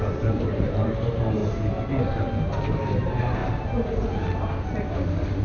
Der Leerstand spricht Bad Orb - Der Leerstand spricht walk
'Der Leerstand spricht' was a radio live performance / installation in Bad Orb. In front of empty houses of the Hauptstrasse radios were distributing the live voice, speaking texts but also inviting pedastrians to contribute their utopia of the city and the empty spaces: every empty building is a promise. Biaural recording of a walk down the street until a band is playing.